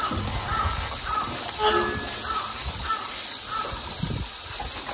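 A bird calling in a quick run of short calls, about two a second, for around four seconds, over low rustling and shuffling in straw as a cow shifts about in her pen.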